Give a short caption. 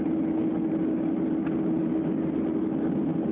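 Jet airliner cabin noise during the climb after takeoff: the underwing turbofan engines and rushing air make a loud, steady drone with a constant hum.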